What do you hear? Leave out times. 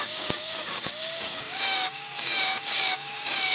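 Scratchy abrasive sanding of a silver and blackwood pencil part, in rapid back-and-forth strokes with short breaks.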